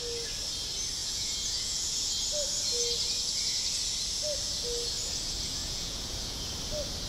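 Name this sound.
cuckoo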